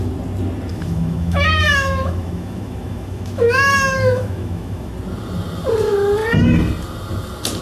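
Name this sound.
cat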